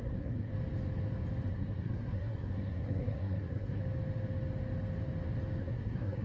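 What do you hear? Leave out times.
Cabin noise of a Boeing 737 MAX 8 climbing after take-off, heard inside the cabin over the wing: the CFM LEAP-1B engines and rushing air make a steady deep rumble, with a constant hum-like tone above it.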